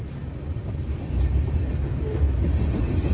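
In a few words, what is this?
freight train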